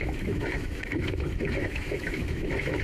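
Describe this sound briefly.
Outrigger canoe being paddled: water splashing and rushing along the hull.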